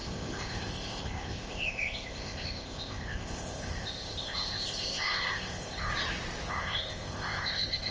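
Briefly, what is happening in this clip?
Morning birdsong over a steady outdoor background noise, with chirps and calls from several birds.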